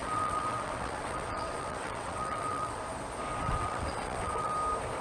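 A vehicle reversing alarm beeping about once a second, a single high tone, over a steady rumble of background noise.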